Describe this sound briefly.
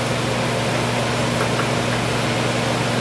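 Steady low machine hum holding an even pitch.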